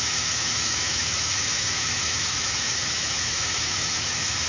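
Chopped onion, tomato and spices sizzling in oil in a saucepan, a steady even hiss.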